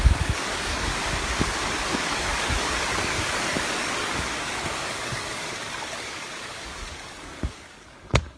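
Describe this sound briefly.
Creek and small waterfall rushing.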